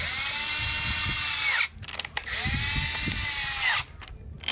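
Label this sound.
drill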